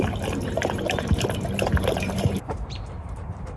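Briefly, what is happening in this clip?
Water trickling from the pet spout of an outdoor drinking fountain as a dog drinks from it, with scattered small splashes and ticks.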